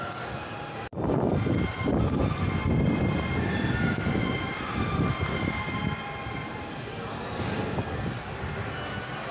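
Steady mechanical hum and rumble with faint held tones. It cuts out briefly about a second in, comes back louder and uneven for several seconds, then settles back to a steady hum.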